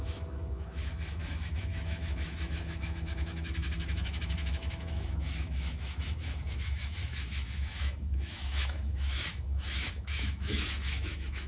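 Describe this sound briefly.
Fingers and palm rubbing dry pastel into paper, blending it in quick repeated strokes, over a steady low hum.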